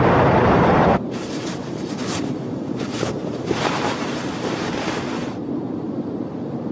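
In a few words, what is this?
clicks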